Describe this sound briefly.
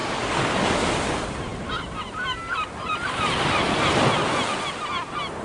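Ocean surf breaking and washing up a beach.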